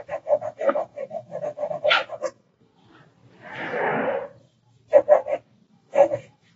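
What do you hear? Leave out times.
Pencil shading on paper.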